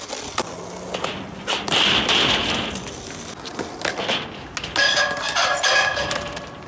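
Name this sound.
skateboard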